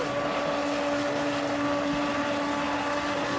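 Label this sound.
RC boat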